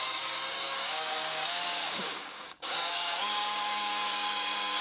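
Drill running in reverse, turning a Speed Out extractor bit into the stripped head of a screw: a steady motor whine that winds down and stops briefly about halfway through, then runs again.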